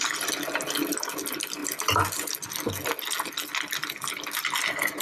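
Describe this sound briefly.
Paniyaram batter sizzling and crackling as it is ladled into the hot, greased wells of a paniyaram pan.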